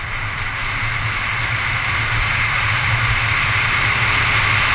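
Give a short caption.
Wind rushing over a GoPro HD camera's microphone on a mountain bike descending a paved road at speed, with tyre noise and a few sharp thumps from bumps.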